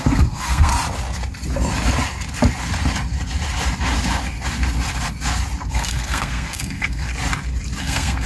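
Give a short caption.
A person eating a taco: soft chewing and crunching mixed with paper towel and wrapper rustling and crinkling.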